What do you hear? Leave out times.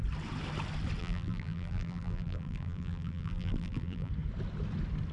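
Water lapping and trickling against the shore rocks, over a steady low hum.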